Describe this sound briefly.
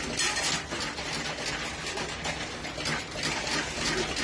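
Coins clinking and clattering in a coin pusher arcade machine as coins are fed into the slot and drop onto the moving pusher shelves, a continuous jangle of small metallic clicks over a steady low hum.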